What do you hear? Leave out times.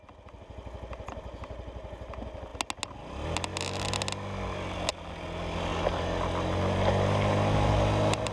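Honda Ruckus scooter's small single-cylinder four-stroke engine running under way, pitch rising as it accelerates in a few surges, over wind and road noise.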